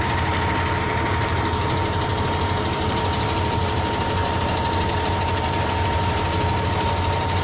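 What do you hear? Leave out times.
Truck engine idling steadily under a constant high whine.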